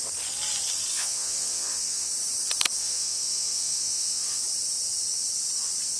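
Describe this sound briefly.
A steady, loud, high-pitched chorus of insects, with a few sharp clicks.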